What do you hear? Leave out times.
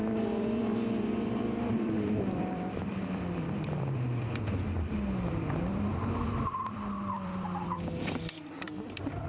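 Citroën Saxo VTS's 1.6-litre four-cylinder engine heard from inside the cabin, driven hard on track: loud and steady, with the revs dropping and climbing again several times as gears are changed.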